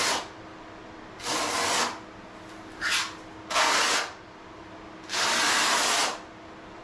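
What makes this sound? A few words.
trowel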